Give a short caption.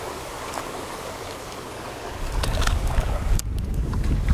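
Shallow shore water lapping and sloshing around a wading angler's legs and the rod and reel.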